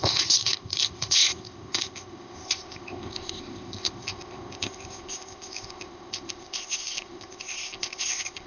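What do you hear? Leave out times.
Cloth rubbing and scrubbing over the glass of a multimeter's LCD, cleaning it after the polarizer film has been peeled off: spells of quick scratchy strokes with pauses between.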